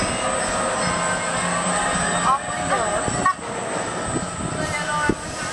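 Roller coaster station noise: people's voices over the rumble and rattle of the flying coaster's train and machinery, with a low hum about half a second in and a few sharp clicks.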